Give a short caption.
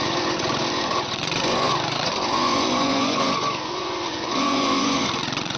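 Dirt bike engines running.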